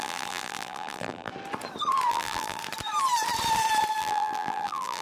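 Fireworks going off close by: long piercing whistles, each starting with a short bend, then holding a steady pitch for a few seconds, one after another. Underneath is dense crackling and sharp cracks.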